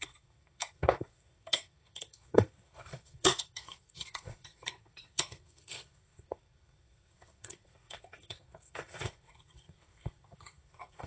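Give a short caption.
Irregular clicks, taps and light metallic clatter of a snowblower's recoil starter being handled while a new starter rope is fitted.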